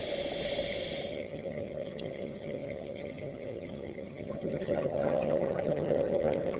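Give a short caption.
Scuba regulator breathing underwater.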